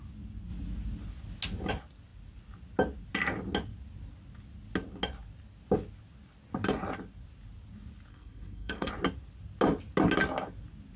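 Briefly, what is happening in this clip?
Metal spoon stirring glitter glue and fake snow in a cut-glass bowl: irregular clinks and short scrapes of the spoon against the glass.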